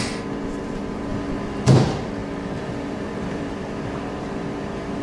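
Handling noise while working on wiring: a short brushing scrape, then a single sharp knock about two seconds in, over a steady low background hum.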